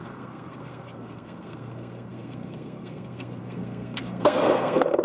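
Oil drain bolt on a Suzuki Wagon R's oil pan being turned out by hand, with a low steady hum behind. About four and a half seconds in, a short loud splash and clatter as the bolt comes free and drops, and the engine oil starts to gush out.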